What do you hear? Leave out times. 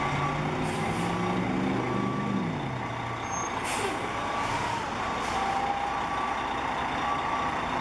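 Fire engine reversing.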